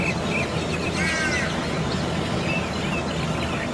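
Birds giving short, scattered calls over a steady low engine-like hum.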